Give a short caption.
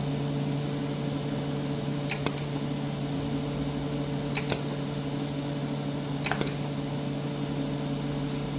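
DOWIN desktop 100 W jewelry laser welder.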